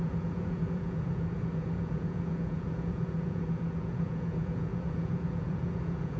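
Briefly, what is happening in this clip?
Jet airliner cabin noise in flight: the wing-mounted turbofan engines and airflow give a steady drone with a constant low hum, heard from a window seat over the wing.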